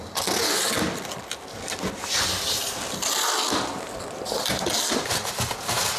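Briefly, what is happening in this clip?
Plastic masking sheeting rustling and crinkling as it is pulled out and smoothed flat against the wall, with uneven louder swishes.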